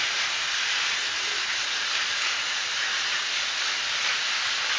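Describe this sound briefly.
Battery-powered Tomy plastic toy trains running on plastic track, a steady whirring hiss with a few faint clicks.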